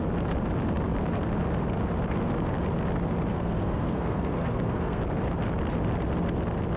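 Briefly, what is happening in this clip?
Supercharged engine of a 2016 Sea-Doo RXP 300 personal watercraft running steadily at speed. Wind buffets the handlebar-mounted microphone and water rushes and sprays off the hull.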